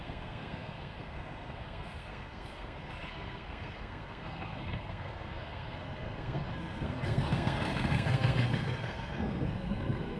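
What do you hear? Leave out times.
A freight train passing close by.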